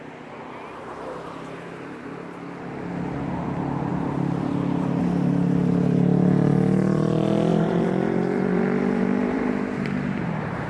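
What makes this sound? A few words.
car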